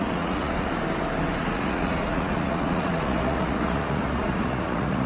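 Steady noise of distant road traffic on a highway.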